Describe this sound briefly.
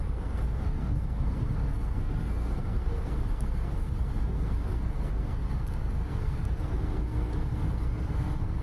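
NJ Transit commuter train running, a loud, steady rumble with no breaks.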